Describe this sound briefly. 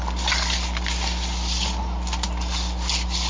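Gloved hands packing and pressing damp, gritty concrete mix into a metal pail around a plastic bucket form: irregular crunching and scraping with scattered short clicks, over a steady low hum.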